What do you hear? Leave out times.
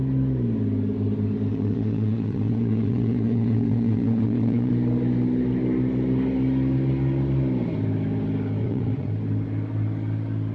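An engine running steadily.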